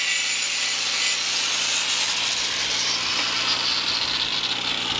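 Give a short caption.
Power grinder grinding steel.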